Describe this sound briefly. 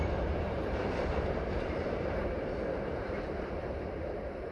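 Freight train of covered sliding-wall wagons rolling past close by, with a steady clickety-clack of wheels over the rail joints.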